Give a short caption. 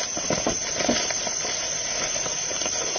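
Steady high-pitched insect drone.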